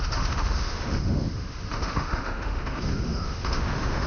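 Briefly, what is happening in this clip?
A mountain bike descending a dirt bike-park trail: wind buffeting the microphone over the rumble of tyres on dirt, with frequent knocks and rattles as the bike hits bumps.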